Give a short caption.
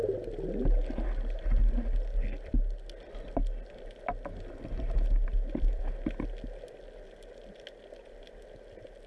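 Underwater water noise heard through a camera housing as a diver swims.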